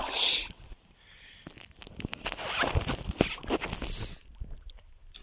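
Shallow lake water sloshing and lapping around someone wading, with a few soft knocks, from about one and a half seconds in until shortly before the end.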